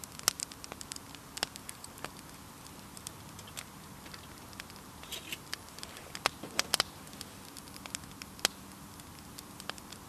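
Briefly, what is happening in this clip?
Small wood fire burning in a FireHiking twig stove, crackling with sharp, irregular pops.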